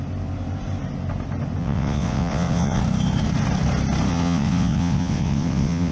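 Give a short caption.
A pack of Briggs & Stratton LO206 single-cylinder four-stroke racing karts running past on track.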